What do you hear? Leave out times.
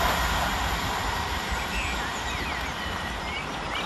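Rumble of a pair of Southern Class 377 Electrostar electric multiple units fading away as they recede.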